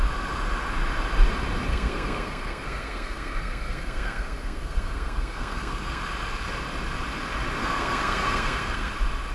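Wind buffeting the microphone in gusts, over the steady wash of ocean surf on a sandy beach, the surf louder near the end.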